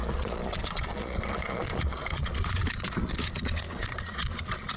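Fat-tire mountain bike riding over a rough dirt trail: irregular rattling and knocking of the bike and its camera mount over bumps, over a steady low rumble of the knobby tyre rolling on dirt.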